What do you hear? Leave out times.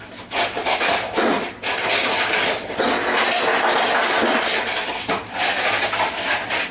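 Kitchen tap water running and ice rattling as a bowl of ice water is filled, in uneven rushes and clatters.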